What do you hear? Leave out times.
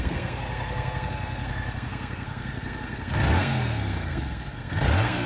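2022 Yamaha R7's 689 cc parallel-twin engine idling and being revved on the stand.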